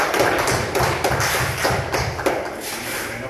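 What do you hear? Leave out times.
Indistinct voices talking in a large gym hall.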